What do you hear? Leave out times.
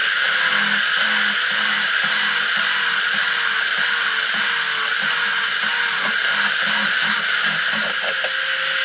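Drill press motor running steadily while the bit drills into a small metal part held in a wooden vise.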